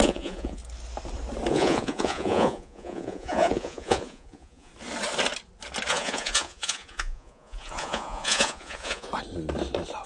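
Plastic Buckaroo game pieces clicking and clattering against each other and the cardboard box as they are handled and sorted, in a string of short knocks. A voice is heard at times in between, the words indistinct.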